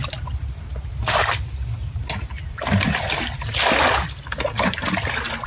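Shallow muddy water sloshing and splashing as hands work in it, picking fish from a cast net: a few separate splashes, the loudest about four seconds in.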